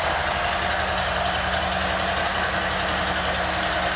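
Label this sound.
motorcycle engine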